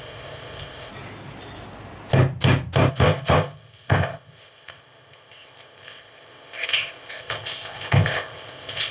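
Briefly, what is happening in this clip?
A hammer tapping a small nail to punch a starter hole in a thin tinplate can lid resting on a wooden board.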